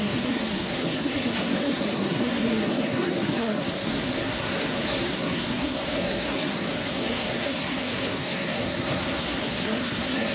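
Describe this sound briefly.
Portable motorized disinfectant sprayer running with a steady whine inside a metro car, spraying mist over the seats and poles.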